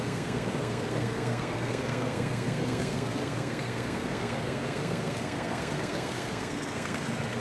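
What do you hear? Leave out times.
Steady trickle and splash of a stone wall fountain, with faint voices of other people and a low steady hum underneath.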